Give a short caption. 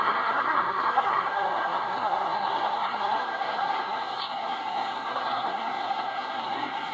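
Model railroad diesel locomotive running with its freight train.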